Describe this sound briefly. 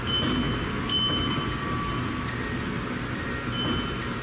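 Metal tube wind chime ringing faintly.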